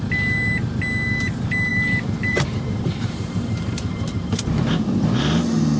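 Toyota Innova's common-rail diesel engine idling, heard from inside the cabin, with the reversing beeper sounding a steady run of evenly spaced beeps that stops with a click about two seconds in; near the end the engine starts to rev up.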